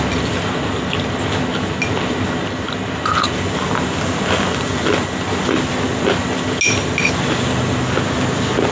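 Close-up crunching and chewing of slate pencil powder mixed with banslochan, heard as scattered short crunches. About six and a half seconds in comes one sharp ringing clink, a spoon against the glass bowl.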